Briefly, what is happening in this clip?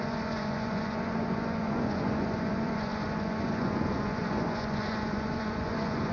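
Small multirotor drone's electric motors and propellers whining, close up from on board.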